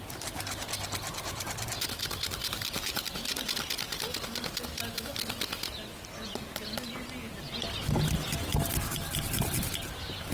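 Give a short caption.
A lemon rubbed against a plastic hand grater over a glass bowl.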